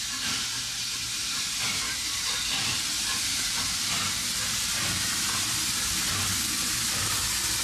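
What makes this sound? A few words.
steam locomotive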